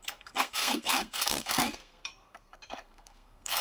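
Hand ratchet snugging down the recovery point's mounting bolts: a series of short ratchet runs on the back-strokes, several quick ones in the first two seconds, then fainter, with one more near the end.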